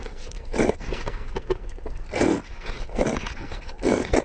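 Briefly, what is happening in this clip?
Mouth noises of eating hot and sour glass noodles in a spicy broth: a string of short slurps and chewing sounds.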